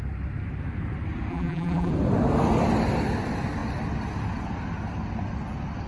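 A road vehicle drives past, its noise swelling to a peak about two and a half seconds in and then fading, over a steady low rumble.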